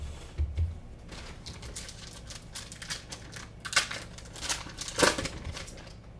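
Foil Pokémon booster pack wrapper crinkling and being torn open, with two louder rips about three and a half and five seconds in.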